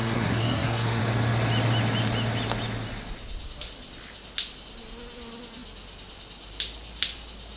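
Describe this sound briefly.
Tropical forest ambience.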